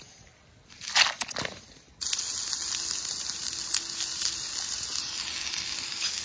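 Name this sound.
frying food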